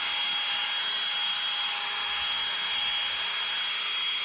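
Cordless drill spinning a wire brush against the centre of a Farmall C tractor's flywheel, a steady whirring scrub of wire on metal as the flywheel is cleaned during a clutch job.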